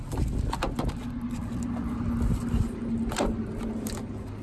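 Scissors snipping through a small pinfish to cut it up for bait: a few sharp crunching snips, one about a second in and several close together near the end, over a steady low rumble with a faint droning tone.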